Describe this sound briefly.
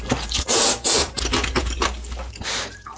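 A person slurping spicy ramen noodles from chopsticks, with wet chewing between slurps.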